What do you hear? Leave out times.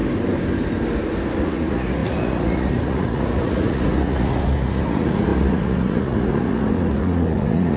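City street traffic: vehicles running by.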